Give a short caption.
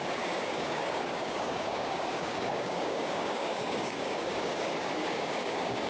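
Steady rush of sea water washing among concrete tetrapod breakwater blocks, an even noise without distinct breaks.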